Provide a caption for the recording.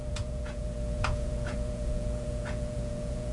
clock ticking electirc buzz
ambient, buzz, field, recording, ticking